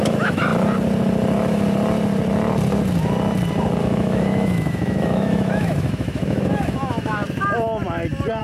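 An ATV engine running, its pitch rising and falling slightly. Voices call out briefly near the start and again near the end.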